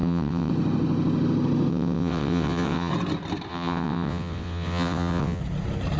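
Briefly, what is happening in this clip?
Supercharged muscle-car engines heard in turn. First a steady idle as a car rolls slowly.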